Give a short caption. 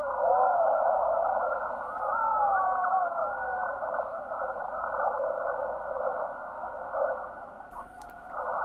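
Film soundtrack squeezed into a narrow midrange band, so it sounds thin and muffled, carrying sounds that slide up and down in pitch, including growling and frantic voices.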